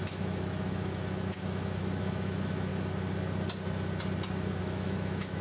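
Generator engine running steadily, a constant low hum. About six sharp clicks come over it, as circuit breakers on the truck's electrical panel are switched on.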